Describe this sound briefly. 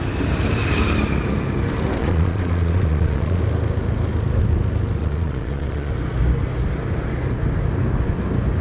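Motorcycle running at road speed on a downhill ride, heard with a steady low rumble of wind and road noise.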